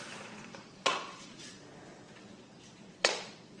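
Two sharp knocks about two seconds apart, over a faint steady hiss.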